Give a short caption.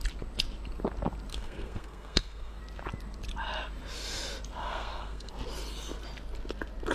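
Close-miked mouth sounds of a person eating soft pig brain.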